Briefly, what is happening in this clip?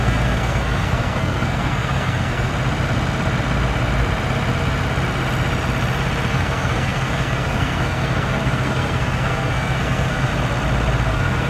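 Heavy diesel engine idling with a steady low drone.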